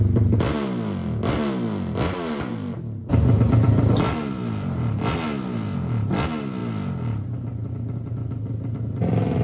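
Drag-bike engines at the start line being blipped one after another: each throttle blip sends the revs up and lets them fall away, about once a second. A second bike's engine takes over a little over two and a half seconds in, and near the end a third engine runs at a steadier, higher idle.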